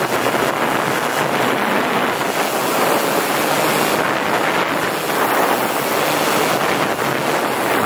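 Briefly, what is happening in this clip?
M690L drone in flight: a steady rush of propeller noise and wind.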